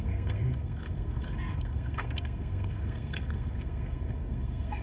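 Steady low rumble inside a car's cabin, with scattered small clicks and crackles of food being handled and chewed.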